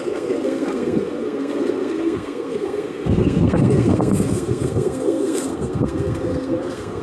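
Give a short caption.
A flock of domestic pigeons cooing continuously on a rooftop loft.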